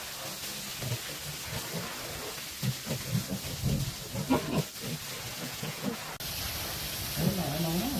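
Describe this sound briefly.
Water spraying from a garden hose onto a concrete pen floor, trough and a sow.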